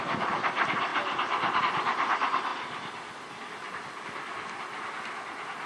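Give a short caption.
Double-headed steam locomotives, BR Standard 'Britannia' Pacific 70000 leading an LNER A4 Pacific, working away under load.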